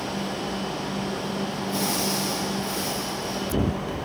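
W7 series Shinkansen train standing at the platform, its onboard equipment running with a steady hiss and a steady low hum. A short low thump about four seconds in.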